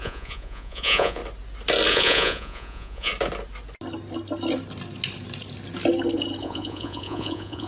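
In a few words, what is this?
bowl; water tap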